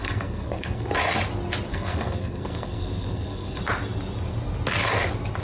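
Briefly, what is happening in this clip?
Lumps of gym chalk crunching and crumbling as bare hands squeeze and break them in a bowl of chalk powder.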